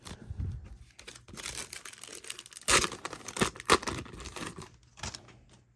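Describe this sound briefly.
The wrapper of a 1991 Score baseball card pack being torn open and crinkled by hand.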